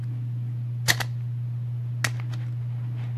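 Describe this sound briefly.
Sharp plastic clicks of a Beyblade Burst top being twisted apart by hand.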